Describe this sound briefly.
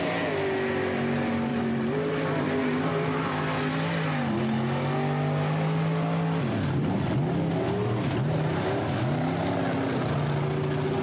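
Mud-bog trucks' engines revving hard as they plow through a mud pit.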